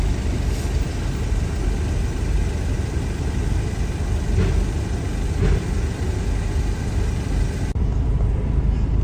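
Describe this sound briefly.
Steady low rumble of a Holden's engine and tyres heard from inside the cabin as the car creeps forward slowly, with a few faint clicks.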